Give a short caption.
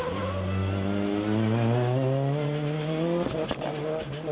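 Turbocharged 600 hp rallycross supercars accelerating and passing at speed. Their engine notes rise and fall through the gears, loudest on two close passes, with a few sharp cracks between.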